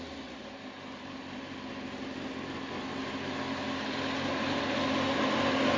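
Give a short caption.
Kawasaki ZX-6R's inline-four engine revving through an aftermarket stainless exhaust.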